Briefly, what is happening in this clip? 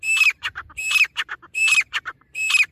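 Grey francolin (teetar) calling.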